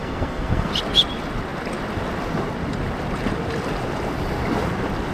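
River water washing around a raft, with wind gusting on the microphone. Two short high chirps come about a second in.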